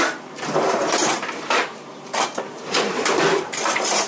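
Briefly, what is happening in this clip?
Metal pie server clanking and scraping against an enameled cast-iron Dutch oven in a quick run of sharp knocks, as cornbread is cut and pried out of the pot.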